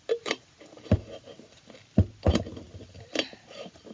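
A glass mason drinking jar and its screw lid being handled and fitted together: a few sharp knocks and clinks, the loudest two close together about two seconds in, with light handling noise between.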